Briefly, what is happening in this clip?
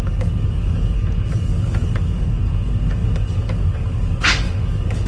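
Steady low electrical hum.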